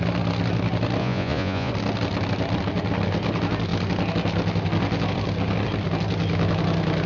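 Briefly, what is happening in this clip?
Drag-racing engines idling steadily, with no full-throttle run, under crowd chatter.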